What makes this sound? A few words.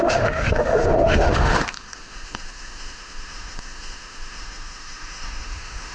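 river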